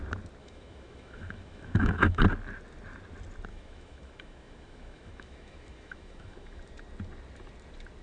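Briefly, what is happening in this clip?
Muffled knocks and scrapes heard underwater through a camera housing as a diver's gloved hand and speargun work against the rock, grabbing an octopus from its den.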